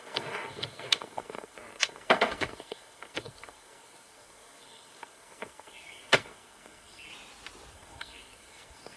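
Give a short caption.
A trolling rod and line-counter reel being handled: scattered clicks and knocks.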